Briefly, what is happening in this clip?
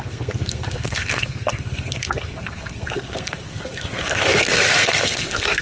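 Rusty wire-mesh fish trap being handled among dry reeds: scattered light clicks and rattles.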